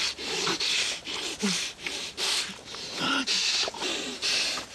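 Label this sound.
breathing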